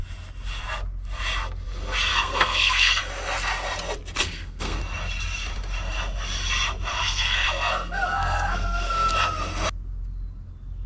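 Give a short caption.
Restored Bluegrass No. 5 jack plane shaving the edge of a maple board, several long passes of the iron taking a thin cut, with short pauses between strokes.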